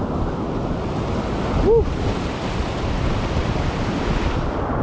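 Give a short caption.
Whitewater rapids rushing steadily around a kayak, a dense roar of water that turns duller for stretches.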